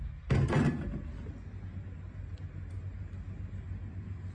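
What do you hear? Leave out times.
Cleaver chopping through a dragon fruit onto a wooden cutting board.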